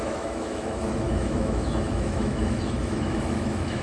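NJ Transit ALP-45DP locomotive approaching with its commuter train: a steady low rumble that grows a little louder after about a second.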